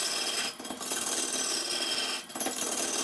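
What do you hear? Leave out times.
Long-handled turning tool cutting into a large wooden log spinning on a wood lathe: a continuous rough scraping and rapid chattering as chips tear off.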